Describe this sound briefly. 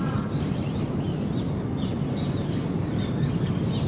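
Birds calling outdoors in bursts of short repeated calls.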